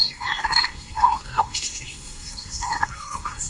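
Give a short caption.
Young Royal Palm and Broad Breasted White turkeys calling.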